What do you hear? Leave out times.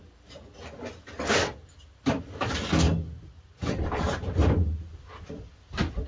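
A hand wire brush scrubbing rust off the cast-iron leg joints and screws of an andiron, in long spells of quick scratchy strokes after a few knocks of the metal being handled.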